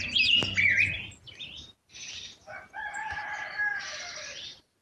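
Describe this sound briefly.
A tuya, the yellow-and-black Andean grosbeak, singing: rich, varied whistled and warbled phrases broken by short pauses.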